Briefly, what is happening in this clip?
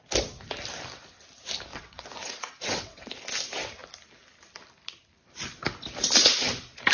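Thick glossy slime being kneaded, squeezed and stretched by hand, giving irregular sticky crackles and pops as it folds and tears.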